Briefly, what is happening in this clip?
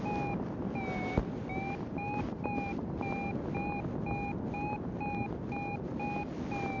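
Paragliding variometer beeping in quick, steady pulses.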